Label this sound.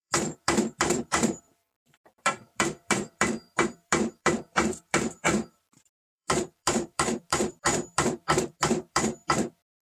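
wood knocking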